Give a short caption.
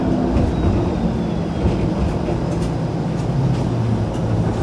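A TTC streetcar running along its tracks, heard from inside the car: a steady low rumble of wheels on rail with a wavering motor whine.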